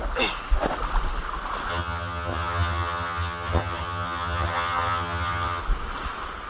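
Wind buffeting the microphone in repeated low thumps over a steady hiss of shallow surf and lapping sea water.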